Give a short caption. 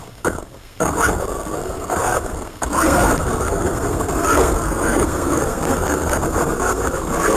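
Feiyue Eagle RC off-road truck driving: its electric motor and gears whine, rising and falling in pitch with the throttle over the noise of the tyres on the ground.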